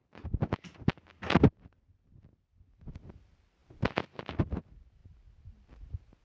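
Irregular thumps and knocks from a handheld phone being carried about, with handling bumps on the microphone and footsteps on a wooden floor or stairs, in two bursts with fainter knocks between.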